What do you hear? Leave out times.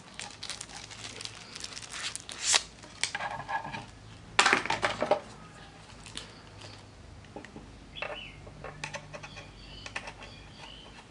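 Handling noise: a rubber Wi-Fi antenna and an aluminium TV-box case knocked and set down on a wooden table, with some rustling of plastic wrapping.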